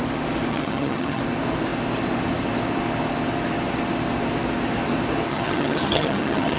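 Rice being rinsed in a small metal saucepan: the starchy rinse water is swished and then poured off into a stainless steel sink, with light, irregular splashing over a steady low hum.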